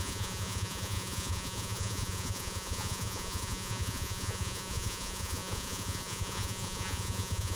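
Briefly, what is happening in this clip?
Oil sizzling steadily in a pan as chips deep-fry, with a low steady rumble underneath.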